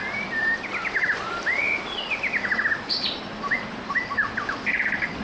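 Birdsong: a run of varied phrases, short whistled and slurred notes broken up by quick rattling trills, one after another over a faint outdoor hiss.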